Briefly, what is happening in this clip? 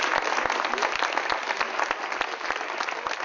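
Applause from a crowd, many hands clapping, growing gradually fainter as it fades out.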